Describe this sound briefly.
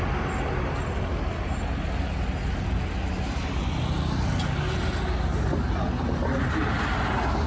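Diesel engines of a tracked excavator and a small bulldozer running under load.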